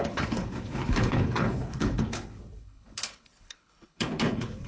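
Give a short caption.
Sheet-metal access panels of an Amana gas furnace being pulled off and handled: irregular thunks, clanks and rattles of thin steel, in clusters with short pauses between them.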